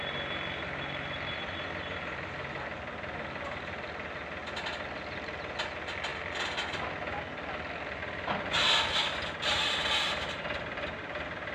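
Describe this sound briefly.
A Farmtrac tractor's diesel engine runs steadily, with an even chugging rhythm, while it works the hydraulic front loader.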